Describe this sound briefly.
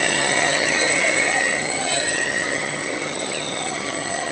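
Small RC electric motor glider's 2212 2200kv brushless motor and propeller whining steadily in flight.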